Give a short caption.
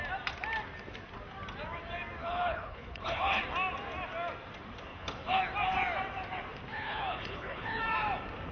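Several voices shouting short, rising-and-falling calls during lacrosse play, with a few sharp clacks of sticks now and then.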